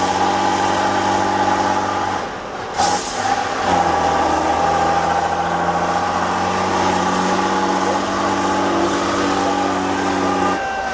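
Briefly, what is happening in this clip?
Tatra 813 eight-wheel-drive truck's diesel engine running under heavy load on a steep dirt climb, black smoke pouring out.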